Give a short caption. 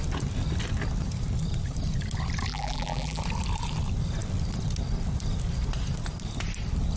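Fire crackling over a steady low rumble.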